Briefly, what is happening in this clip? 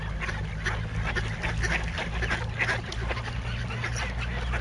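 A large flock of mallards quacking, many calls overlapping in a constant chatter.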